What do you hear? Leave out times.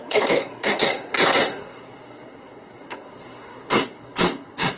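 An old steel planer blade scraping grime off the cutter bar of a Makita 2012 portable planer, metal on metal: five quick rasping strokes in a row.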